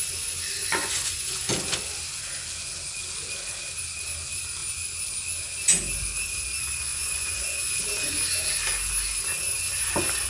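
Water boiling around instant noodles in a frying pan, a steady hiss, with a few light clicks of a steel spoon against the pan as the noodles are stirred.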